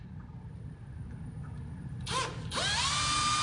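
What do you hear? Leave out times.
Cordless drill-driver backing out the buttpad screws in two runs.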